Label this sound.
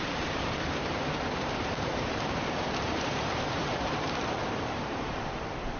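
noise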